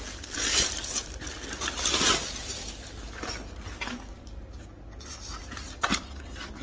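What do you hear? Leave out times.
Clear plastic packaging bag crinkling and tearing as it is handled and pulled off a backpack.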